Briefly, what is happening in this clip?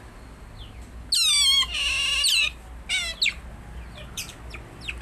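Pet otter calling.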